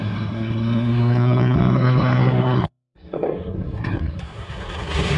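Rally car engines at low speed: a Ford Focus rally car's engine running steadily close by, then, after a sudden cut about two and a half seconds in, a Skoda Fabia rally car's engine pulling slowly away, getting louder near the end.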